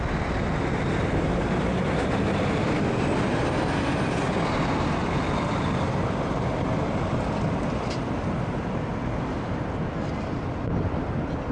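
Road traffic passing, the noise of a vehicle swelling and then slowly fading. One sharp firework bang stands out near the end.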